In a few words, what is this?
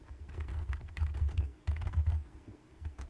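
keyboard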